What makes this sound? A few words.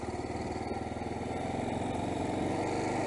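motorcycle engine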